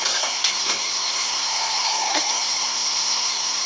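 A few light clicks and taps from a plug and cable being handled at the side of a TV, most in the first second and one more a little past the middle, over a steady faint hiss.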